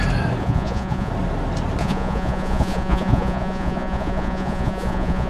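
Semi truck's diesel engine running and road noise as heard inside the cab while the truck drives slowly, a steady low rumble with a few faint clicks.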